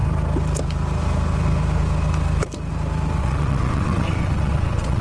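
A fishing boat's engine running with a steady low drone. A few faint ticks sound over it, and one sharp click comes about halfway through.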